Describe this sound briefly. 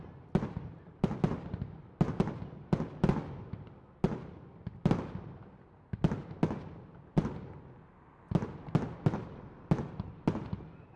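Aerial fireworks bursting in quick succession.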